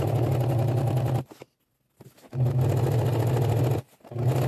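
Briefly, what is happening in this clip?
Home sewing machine stitching through a leather bag panel along a zipper. It runs in four stretches, stopping and starting again.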